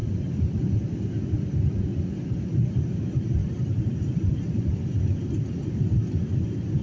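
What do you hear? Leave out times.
Steady low rumble inside a jet airliner's cabin, engine and airflow noise during the climb after takeoff.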